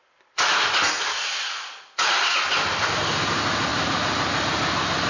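2004 Harley-Davidson Fat Boy's fuel-injected Twin Cam 88B V-twin being started: about half a second in, the starter cranks for roughly a second and a half, then the engine catches and runs at a steady, loud idle.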